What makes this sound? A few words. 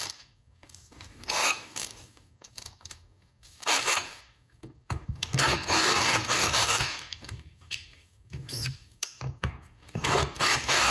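cordless drill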